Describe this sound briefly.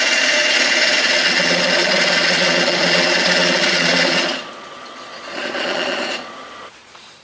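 Wood lathe running with a steady whine while a turning tool cuts into a spinning oak blank, throwing shavings. A few short cuts come first.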